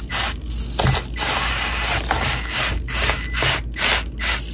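Basher Rocksta mini rock crawler's small electric motor and gear drivetrain whirring in short stop-start bursts of throttle as it crawls and flexes over a rock ledge. The drivetrain is noisy while crawling, which the owner suspects may be a gear mesh issue at the motor.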